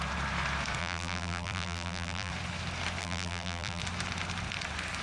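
A fully involved house fire crackling, with frequent sharp pops and snaps of burning wood over a steady low rumble.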